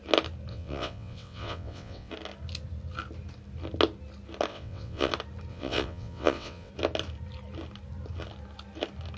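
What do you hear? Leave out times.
Slate chips being bitten and chewed close to the mouth.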